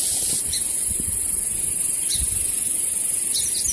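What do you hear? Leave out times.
Open-field ambience: a bird chirps in two short flurries of quick high notes, over a steady hiss.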